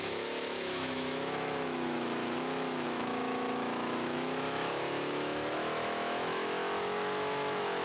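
Supercharged 406 small-block Chevy V8 with a centrifugal blower running at full throttle on an engine dyno, the pitch climbing through a boosted power pull from 3,500 toward 5,500 rpm. It drops off abruptly near the end with a brief hiss.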